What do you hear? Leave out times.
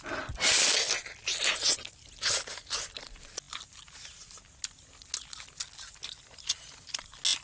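A man biting and chewing a charred tandoori chicken leg: many small crunching, wet mouth clicks close to the microphone.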